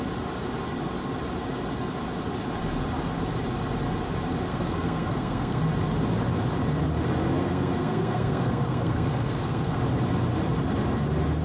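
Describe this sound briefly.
Hankyu Bus No. 383, a diesel non-step city bus, running.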